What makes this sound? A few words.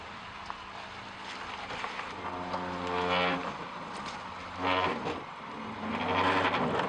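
car brakes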